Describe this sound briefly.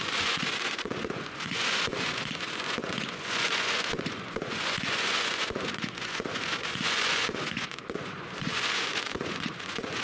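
Katan 'Mixed Emotions' 37-shot firework cake firing: a fast, steady run of shots and star bursts for most of the time.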